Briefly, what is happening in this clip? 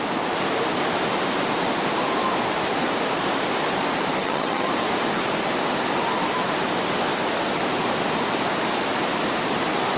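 Water cascading over rocky falls and rapids: a steady, unbroken rush.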